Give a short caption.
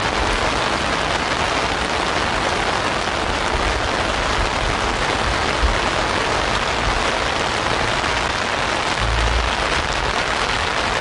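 Steady rain pattering on an umbrella overhead, an even hiss of drops.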